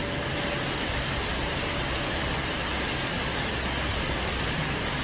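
Heavy rain and rushing floodwater: a steady, even noise that does not let up.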